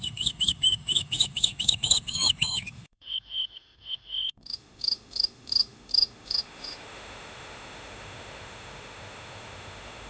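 Cricket-like insect chirping in abruptly cut stretches: a dense jumble of high chirps for about three seconds, then a run of evenly spaced chirps, higher in pitch after a brief break. A steady hiss follows for the last few seconds.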